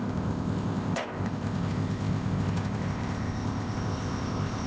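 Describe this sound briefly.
Takoyaki stall working sounds: a steady griddle sizzle over a low background hum.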